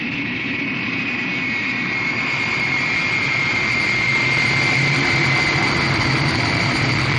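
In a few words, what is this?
jet airliner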